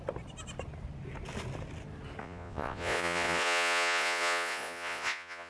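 Nigerian Dwarf goats and kids bleating as they crowd around and are herded along, with a louder stretch of calling about two and a half seconds in that lasts nearly two seconds.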